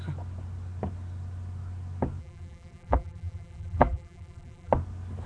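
A run of six sharp knocks, roughly one a second, the loudest about four seconds in, over a steady low electrical hum.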